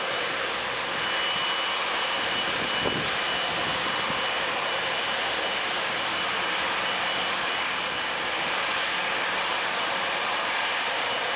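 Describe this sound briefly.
Boeing 777-200's twin General Electric GE90 turbofans running at taxi power: a steady jet rush with a thin high whistle that comes and goes.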